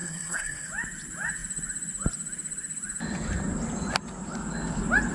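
An animal calling over and over in short, arched calls, about two to three a second, over a steady high-pitched whine. A single sharp click comes just after four seconds in.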